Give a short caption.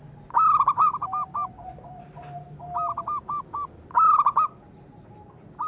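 Zebra dove (perkutut) calling.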